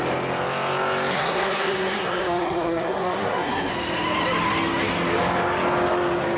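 Several Pro Truck class race trucks running at racing speed around an oval, their engine notes overlapping and shifting in pitch as they pass.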